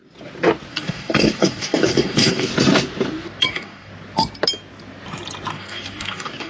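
A drink poured from a bottle into a glass, glugging unevenly for about two and a half seconds. It is followed by a few ringing glass clinks and a sharp knock about four seconds in, as the bottle or glass is set down.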